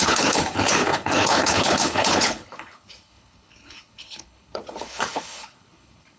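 Domestic sewing machine stitching an invisible zip: a quick, even run of needle strokes over the motor's hum, stopping about two and a half seconds in. A brief rustle of the zip and fabric being handled follows about four and a half seconds in.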